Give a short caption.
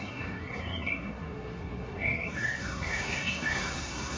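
Birds chirping: many short, separate chirps of varying pitch, some dropping quickly, over a low steady hum.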